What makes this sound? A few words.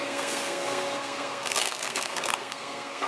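drink dispenser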